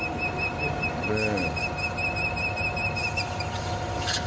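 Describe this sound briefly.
Manual lathe running with its chuck spinning and a steady whine from the drive.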